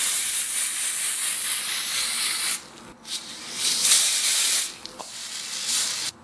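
Aerosol can of Ebin Wonder Lace Bond adhesive spray hissing in bursts: one long spray of about three seconds, then a short spurt and two more sprays, as the wig glue is sprayed along the hairline.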